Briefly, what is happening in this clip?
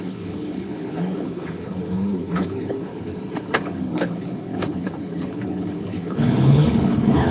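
Metal lathe work.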